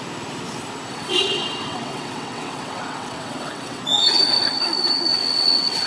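A baby long-tailed macaque gives a short high squeak, then about four seconds in a long, high-pitched squeal held for nearly two seconds.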